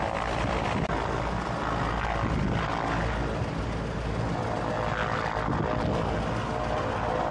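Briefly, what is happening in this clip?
Engine of an eight-wheeled armoured personnel carrier running steadily at close range.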